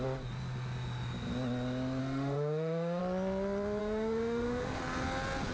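Triumph Daytona 675R's 675 cc inline three-cylinder engine through a Scorpion aftermarket exhaust, heard from the rider's seat. It holds a steady note for about two seconds, then rises steadily in pitch for about three seconds as the bike accelerates, and levels off near the end.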